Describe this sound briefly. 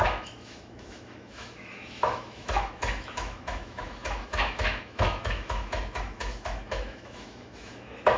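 Chef's knife chopping fresh parsley on a cutting board.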